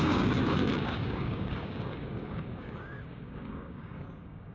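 Eurofighter Typhoon's twin EJ200 turbofans in afterburner, loudest and crackling at the start as the jet passes low, then fading steadily as it pulls away.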